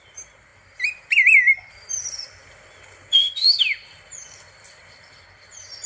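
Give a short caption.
Formosan laughing thrush (white-whiskered laughingthrush) calling.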